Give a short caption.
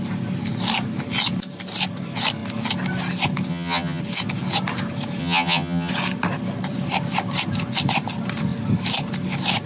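Small plastic scoop scraping and clicking against the cement and brick inside a stove's firebox as loose mortar grit is worked and scooped out, a fast irregular series of scrapes over a steady low hum.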